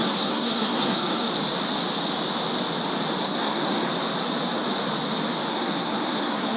대한민국 서울특별시 서초구 서초4동 서초중앙로28길 10 - Summer, Amaemi Cicada(Meimuna opalifera), Apartment Park
Amaemi Cicada(Meimuna Opalifera) making its distinctive noise at Apartment Park.
6 August 2019